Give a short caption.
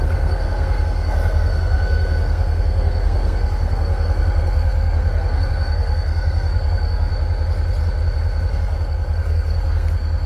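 Diesel-electric freight locomotive rolling slowly away along the track.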